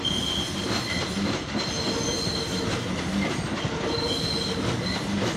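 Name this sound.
subway train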